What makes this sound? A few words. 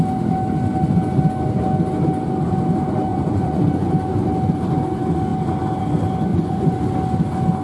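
train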